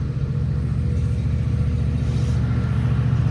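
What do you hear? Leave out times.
Freight train with Canadian National diesel locomotives.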